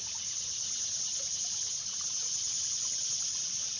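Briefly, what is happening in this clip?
Dense dawn chorus of insects such as crickets, a steady high-pitched shrill hiss, with a few short high chirps over it.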